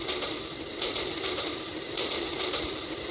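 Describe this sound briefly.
Model train running on its track with a fast, even clatter.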